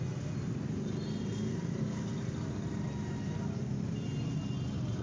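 Busy street traffic: motorcycle and auto-rickshaw engines running in a steady din, with people's voices in the background.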